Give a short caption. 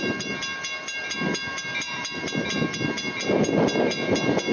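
Leslie RS-3L three-chime air horn on a Norfolk Southern EMD SD40-2 sounding the grade-crossing signal: long, long, short, long.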